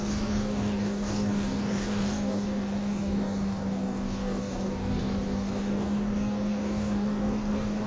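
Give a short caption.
Volvo B9TL bus's cooling fan and engine running loudly, heard from inside the bus, with a steady droning tone over road noise. The tone steps up and down in pitch a few times.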